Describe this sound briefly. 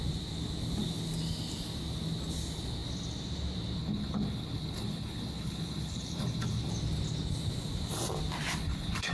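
Metal grill tongs clicking and scraping against a grill grate a few times while the meat is turned.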